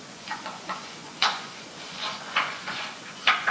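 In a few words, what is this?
toy pieces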